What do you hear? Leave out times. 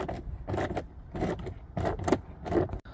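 Socket wrench and small metal screws clicking and scraping as the two 7mm screws at the bottom of a car door panel are backed out.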